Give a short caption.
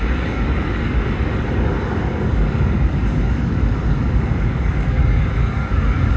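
Boeing 767-300's twin jet engines at takeoff power.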